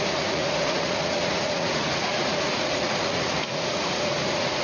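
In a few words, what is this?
machinery hum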